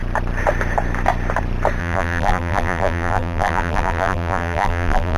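Horse hooves clip-clopping at a walk on a tarmac lane, a steady beat of about three strikes a second.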